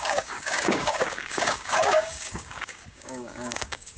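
Hand ice auger pumped up and down in a freshly drilled ice hole, a series of irregular knocks and scrapes as it clears the loose ice from the hole. A brief voice sound comes near the end.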